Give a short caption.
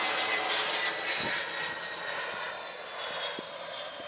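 Cessna Citation Longitude business jet's twin Honeywell HTF7700L turbofans passing close by on landing: jet noise with a whine that falls slowly in pitch.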